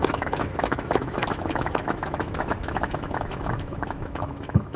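Audience applauding: a dense patter of many hand claps, slowly fading.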